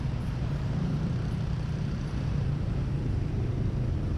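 Yamaha NMAX 155 scooter's single-cylinder engine running at a low, even pitch while crawling in a traffic jam, mixed with the noise of surrounding traffic.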